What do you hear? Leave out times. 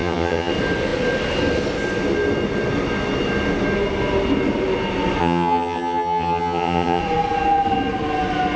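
Alstom X'Trapolis electric suburban train pulling into a platform and braking to a stop, its motor whine falling in pitch as it slows.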